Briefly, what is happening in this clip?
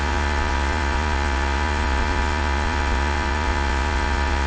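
Steady electrical mains hum with a stack of overtones, a low buzz with no other sound over it.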